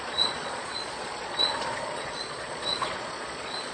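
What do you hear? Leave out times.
Knocks and rattles of a plastic laundry basket being handled.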